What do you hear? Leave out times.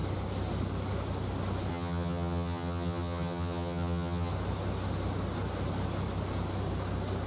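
JR Miyajima ferry's engine running with a steady low drone, under a constant rushing of wind and water.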